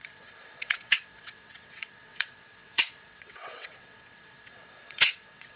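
Sharp clicks and snaps of hard plastic parts of a M.A.S.K. Buzzard toy being clipped into place by hand, a handful of separate clicks, the loudest about five seconds in.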